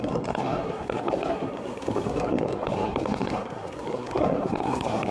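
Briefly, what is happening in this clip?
New Year's Eve fireworks going off all around: a dense, continuous volley of bangs and crackles from rockets and firecrackers.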